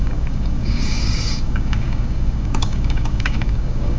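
Scattered clicks from a computer keyboard and mouse, with a brief rustle about a second in and a few quick clicks in the second half, over a steady low hum.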